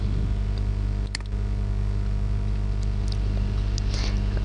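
Steady low electrical hum with background hiss from the recording setup, broken by a single sharp mouse click about one and a half seconds in and a few faint ticks near the end.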